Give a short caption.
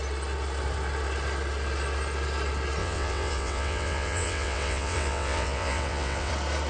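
Mini bulldozer's engine running steadily as it works, with no breaks or changes in pace.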